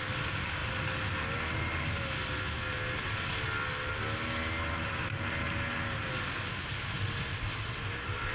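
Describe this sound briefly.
Aluminium racing tinny's outboard motor running hard at speed over a rush of wind and water, its pitch rising and falling with the throttle.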